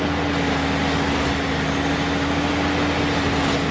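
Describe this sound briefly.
Heavy rail track maintenance machine running steadily: a deep engine drone with a constant whine over it, broken by a few sharp metallic clanks.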